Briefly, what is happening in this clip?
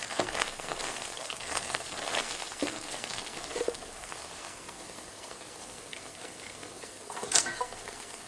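Thick roasted red pepper sauce bubbling at a simmer in an enameled cast-iron pot while a wooden spatula stirs it, with scattered sharp clicks of the spatula against the pot.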